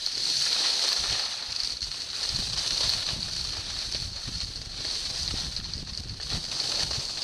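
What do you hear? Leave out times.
Skis sliding and scraping over packed snow on a downhill run, a steady high hiss, with wind rumbling on the goggle camera's microphone.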